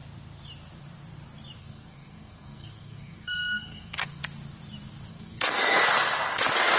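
A shot timer beeps once. About two seconds later a Glock 44 fires two .22 LR shots about a second apart from a holster draw. Each shot is followed by the ringing of a steel target hit.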